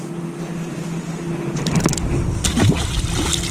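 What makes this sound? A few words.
fish splash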